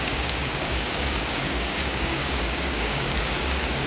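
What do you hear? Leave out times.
Steady rain falling, with many small drop ticks close by and a low rumble underneath.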